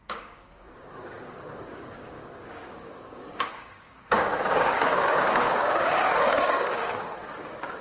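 Skateboard wheels rolling on concrete, a sharp pop of the tail about three and a half seconds in, then the trucks grinding loudly down a steel stair handrail for about three seconds before fading. A few sharp clacks of the board near the end.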